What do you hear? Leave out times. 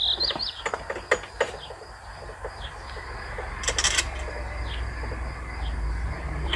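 Scattered clicks and knocks of parts being handled during assembly of a cordless lawn mower, with birds chirping in the background.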